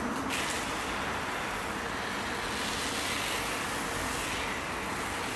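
Steady, even background noise with no distinct sounds standing out.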